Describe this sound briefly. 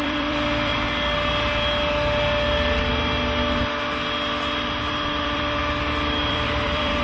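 Electric-driven hydraulics of a Sennebogen 870 Electro crawler material handler running with a steady hum over a low rumble.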